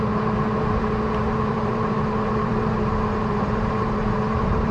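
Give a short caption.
A steady machine hum.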